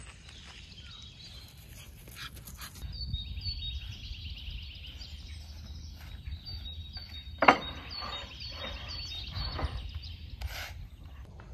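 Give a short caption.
Woodland birds singing, many short chirps and trills.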